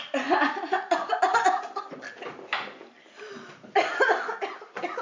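Two women coughing and letting out wordless pained cries from the burn of extremely spicy ramen, their hands over their mouths.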